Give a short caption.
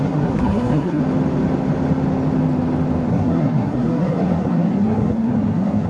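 Volvo B10BLE bus's six-cylinder diesel engine and ZF automatic gearbox running under way, heard from inside the saloon.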